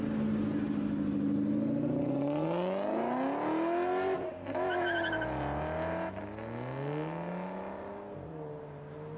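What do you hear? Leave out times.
Several engine-swapped cars in turn, including a BMW E30 and a Nissan Silvia S15, accelerating hard. Each engine revs up with rising pitch, drops at gear changes and climbs again, with some tyre squeal. Abrupt cuts jump from one car to the next.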